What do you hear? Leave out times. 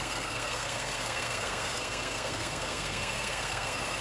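Engine-driven corn harvest machinery running steadily at constant speed, with a steady high whine over the engine.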